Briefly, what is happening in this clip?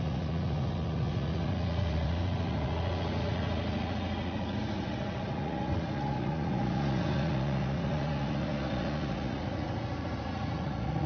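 Diesel engine of a coal-hauling road train, a prime mover pulling four dump trailers, running steadily as the rig drives past.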